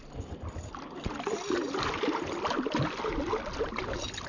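Water splashing and trickling, with many small irregular splashes that grow louder a second or so in.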